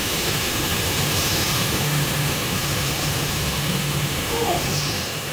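Freshly drained sliced button mushrooms and vegetables sizzling in butter in a kadai, a steady hiss.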